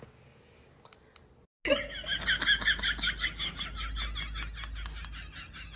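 High-pitched, rapid giggling laughter that starts suddenly about two seconds in, after a quiet stretch, and runs on as a fast string of short pulses.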